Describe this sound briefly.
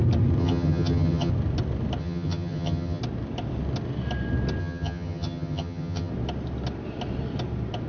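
Car engine running at low speed, heard from inside the cabin, with a regular light ticking from the turn-signal indicator.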